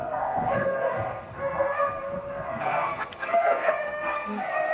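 A pack of hunting hounds baying, several dogs' drawn-out cries overlapping continuously: the dogs are running a rabbit.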